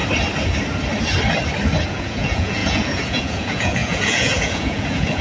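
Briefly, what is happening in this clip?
Freight train cars rolling past close by: a steady rumble and clatter of steel wheels on the rails.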